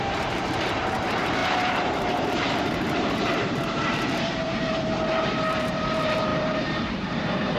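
Twin-engine jet airliner, a Boeing 777-300ER with GE90 turbofans, at takeoff thrust as it climbs out. It makes a loud, steady roar with a whine that slowly falls in pitch as the aircraft moves away.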